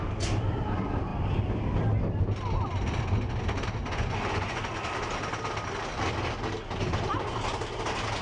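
Big Thunder Mountain Railroad's mine-train coaster cars rolling along the track toward the lift hill: a steady low rumble of wheels and running gear, heard from a seat on board.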